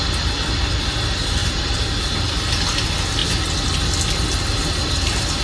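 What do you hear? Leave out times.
Handheld shower sprayer running steadily, its water spray hissing onto a lathered small dog and splashing in a plastic grooming tub as the shampoo is rinsed off.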